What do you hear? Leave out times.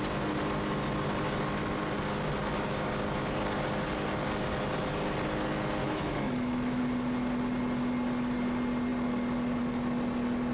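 BMW E28's swapped-in M50B25 2.5-litre straight-six under load, heard from inside the cabin at speed.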